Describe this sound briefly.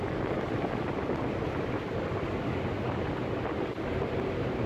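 Steady rush of wind across the microphone and water moving past a ship's hull, with a low drone underneath, aboard a ship under way.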